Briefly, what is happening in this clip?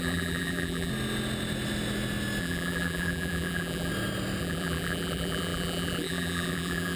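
Honda VFR800's V4 engine running at road speed over wind and road rush, its note steady between a few shifts in pitch.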